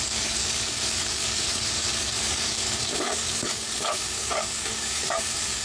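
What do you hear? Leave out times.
Tomatoes and onions sizzling steadily in a honeycomb-textured metal wok.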